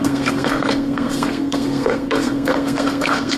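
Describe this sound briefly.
Metal spoon stirring and scraping a thick mayonnaise-and-red-chilli-sauce mix in a plastic bowl, with irregular soft clicks and scrapes against the bowl. A steady low hum runs underneath.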